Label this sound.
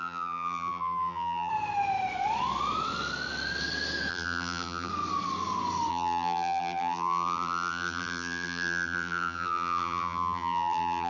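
siren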